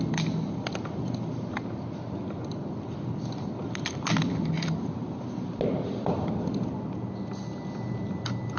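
Metal parts of a tubular door knob lock being handled and pulled apart: scattered sharp clicks and clinks, the loudest two close together about five and a half seconds in.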